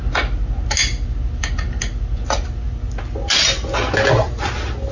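Scattered light clicks and scrapes of a metal pick digging packed dirt out of a chainsaw's plastic rear handle, with a brief louder clatter of small tools about three and a half seconds in.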